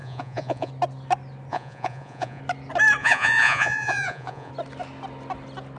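Gamecock crowing once, about two and a half seconds in: a single crow of a little over a second that drops in pitch at the end. Short clucks come before and after it, over a steady low hum.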